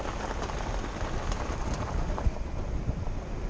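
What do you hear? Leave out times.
Vehicle driving up a gravel road: a steady low rumble of engine and tyres on gravel, with scattered small ticks of stones and wind buffeting the microphone.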